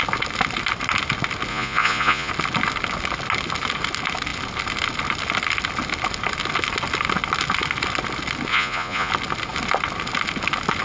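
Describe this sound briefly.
Underwater coral-reef ambience: a steady crackle of many irregular clicks and snaps over a hiss.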